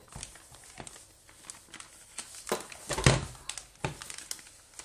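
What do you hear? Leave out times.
Plastic piping bag crinkling and rustling as choux pastry is scooped into it.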